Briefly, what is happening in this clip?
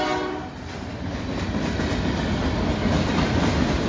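Diesel freight locomotive's air horn sounding the grade-crossing signal.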